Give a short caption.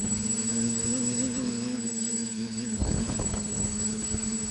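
TBS Discovery quadcopter's electric motors and propellers humming steadily in flight, the pitch wavering slightly, with a thin high whine above.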